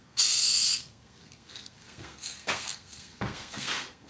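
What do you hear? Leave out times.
Aerosol can of walnut medium-brown tint spray hissing in about a dozen short spurts with brief pauses between them: light passes of toner over a stained wooden radio cabinet.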